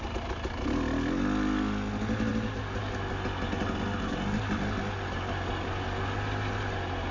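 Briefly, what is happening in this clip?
Enduro dirt bike engine revving up and dropping back in repeated bursts as the throttle is worked.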